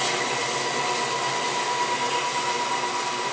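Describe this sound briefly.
Esmach SPI Mini spiral mixer running empty on its timed automatic cycle: a steady motor and drive hum with a faint high whine.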